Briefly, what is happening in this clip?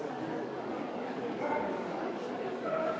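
Background chatter of a crowd in a large hall.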